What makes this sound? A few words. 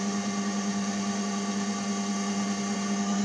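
lathe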